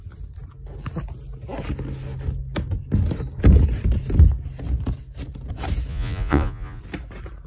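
Plastic and cardboard packaging of a record album being handled: rustling and crinkling with scattered clicks. There is a loud thump about three and a half seconds in, then a few softer knocks.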